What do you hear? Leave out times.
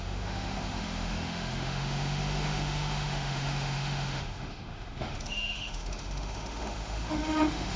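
Diesel engines of a Mahindra 275 tractor pulling a fully loaded trolley of soil up a steep dirt bank, with a JCB 3DX backhoe loader working alongside.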